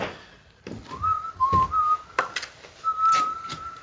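A person whistling a slow tune, mostly long held notes, over scrapes and taps of a trowel working mortar into the joints of a stone wall during pointing.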